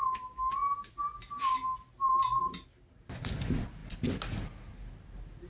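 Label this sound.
whistling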